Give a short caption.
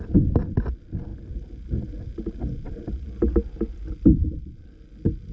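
Muffled underwater water noise picked up by a camera held below the surface.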